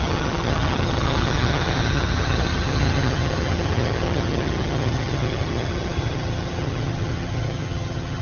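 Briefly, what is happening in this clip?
Tractor engine running steadily to work a tipping trailer unloading barley in bulk, under the hiss of the grain pouring out.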